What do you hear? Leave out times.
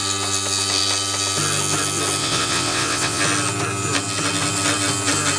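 Pegas scroll saw running with a #5 MGT blade, cutting quarter-inch MDF: a steady motor hum with the hiss of the blade in the board.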